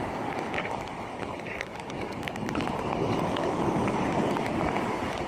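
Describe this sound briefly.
Surf washing up a sand beach in a storm, with wind rushing over the microphone; the noise swells and eases, and small ticks are scattered through it.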